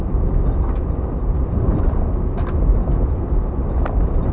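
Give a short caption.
1977 Jeep Cherokee driving on a gravel road, heard from inside the cab: a steady engine and tyre drone with scattered clicks and ticks.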